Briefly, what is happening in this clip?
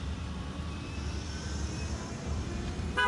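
Orion V diesel transit bus approaching and accelerating past.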